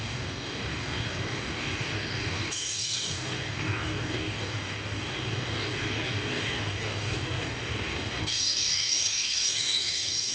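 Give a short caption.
CSX double-stack container train rolling past, its steel wheels squealing on the rail in several high-pitched tones over a steady low rumble.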